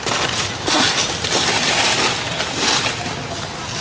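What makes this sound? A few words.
leaves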